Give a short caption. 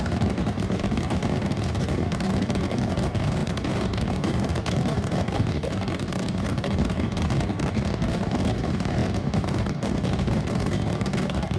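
A massed barrage of firework rockets bursting overhead without pause, the bangs so close together that they merge into one unbroken, very loud rumbling din.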